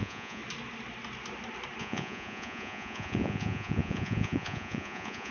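Fast keystrokes on a computer keyboard during a timed typing test, steady short clicks over a constant fan-like hum. A low rumble comes in about three seconds in and lasts just over a second.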